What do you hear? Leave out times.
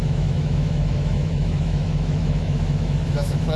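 Diesel truck engine idling steadily, a low even hum that does not change.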